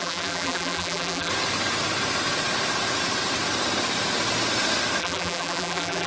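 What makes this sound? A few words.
polishing machine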